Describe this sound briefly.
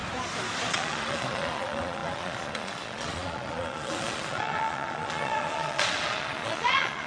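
Indistinct voices of spectators and players across a hockey rink, with scattered sharp clacks of sticks on the puck and the ice during play.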